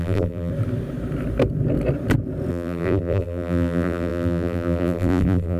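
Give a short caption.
Wind buffeting and road rumble picked up by a camera on a moving bicycle's handlebars.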